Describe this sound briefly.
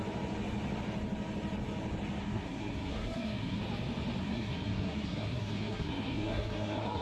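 Steady running noise of a passenger train at speed, heard from inside a coach: wheels rumbling on the rails, with a few steady humming tones over the rumble.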